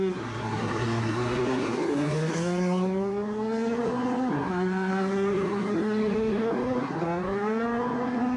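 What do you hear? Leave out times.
Audi RS3 Sportbacks' turbocharged five-cylinder engines accelerating hard through the gears, several times over: each run climbs in pitch and drops back at the upshift.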